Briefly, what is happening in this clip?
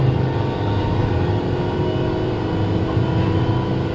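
Keihan 3000 series electric train heard from inside the car, accelerating: the VVVF inverter and traction-motor whine climbs steadily in pitch over the rumble of the wheels.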